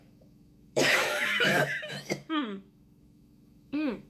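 A woman coughing: a sudden loud cough about a second in, followed by a few shorter falling coughs that trail off, and a brief falling vocal sound near the end. Her throat and nose have suddenly become irritated.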